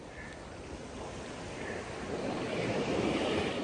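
Surf washing up on a sandy beach, a wave swelling louder about two-thirds of the way through.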